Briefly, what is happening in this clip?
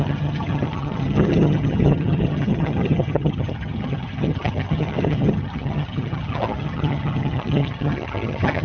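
Water rushing steadily, with louder splashes in shallow muddy water a few times as a landing net and bare feet work through it.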